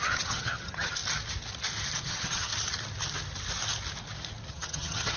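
Rustling and crackling of ivy and dry leaves underfoot as a dog and a fawn move about in undergrowth, a run of quick irregular crackles.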